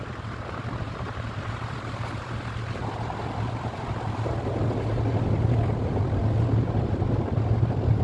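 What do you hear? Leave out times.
Steady rumble and rush of a moving train heard from on board, with a low hum underneath.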